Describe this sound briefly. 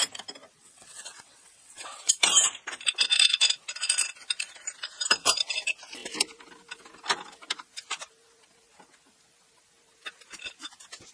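A mill-drill's motor runs steadily while drilling steel.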